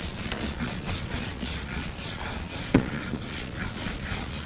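Chalk scratching on a blackboard in a quick series of short strokes as something is written, with one sharp tap about three seconds in.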